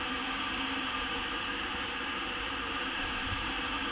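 Steady mechanical hum and hiss of an all-in-one brewing system's pump running, moving hot sparge water through the grain bed.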